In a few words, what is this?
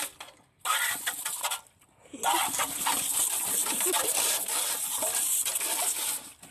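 hose spray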